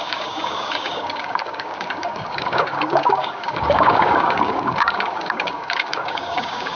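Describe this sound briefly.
Scuba diver breathing underwater through a regulator: a short hiss on each inhale.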